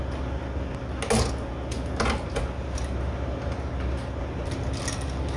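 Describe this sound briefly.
Scattered sharp clicks and light knocks of hands working a duplex outlet, a light switch and their wires at a plastic electrical box, over a steady low hum.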